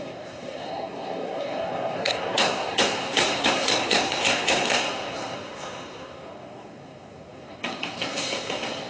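Airsoft rifle firing about ten sharp single shots in quick succession over under three seconds, then a shorter, quieter volley of rapid shots near the end.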